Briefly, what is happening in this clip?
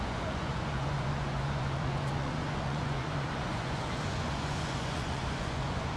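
Electric trains rolling slowly toward the station in the distance, over an even background rumble.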